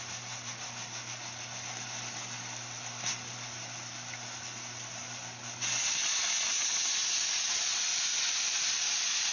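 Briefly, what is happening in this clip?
A steady low hum with a faint hiss.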